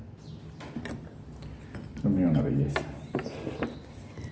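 Fork clicking and scraping on a plate, with a few knocks of dishes on the table. A voice sounds briefly about two seconds in.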